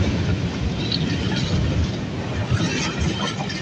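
Freight train of container flat wagons passing close by: steady rumble of steel wheels on the rails with repeated clacks, easing slightly near the end.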